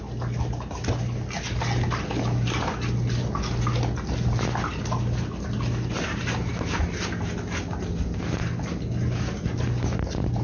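Several pet dogs moving about on a tile floor while they wait for food, with many small clicks and scuffs and a few faint whines. A low hum pulses underneath about once a second.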